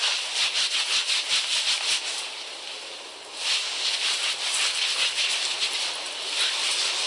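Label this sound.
wind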